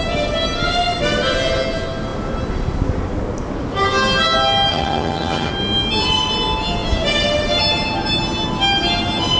Harmonica player in a pedestrian passage underground at trainstation.
Lenzburg, Switzerland